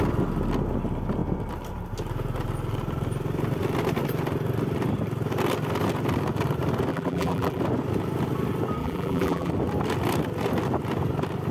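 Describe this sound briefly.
Motorcycle ridden over a rough gravel and stone road, its engine running steadily while the tyres and frame rattle over the stones.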